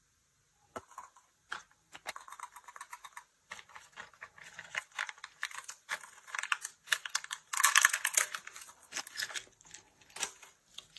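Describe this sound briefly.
Small plastic toy pieces being handled and fitted together: many quiet clicks and taps.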